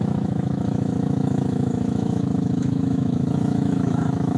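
Small motorcycle engine running steadily at low revs close by, with rapid, even firing pulses.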